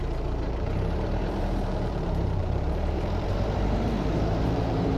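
Engine of a stripped-down Hyundai running steadily, heard from the driver's seat with the dashboard removed, growing a little louder near the end.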